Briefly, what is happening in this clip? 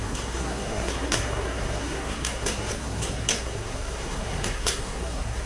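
Scattered light clicks and ticks at an irregular pace, over a faint steady low hum.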